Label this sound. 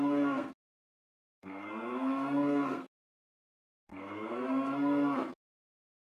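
cow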